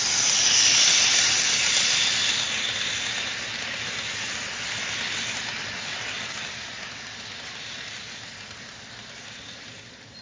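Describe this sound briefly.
Model train of a Santa Fe Blue Goose streamlined locomotive and passenger cars running on its track.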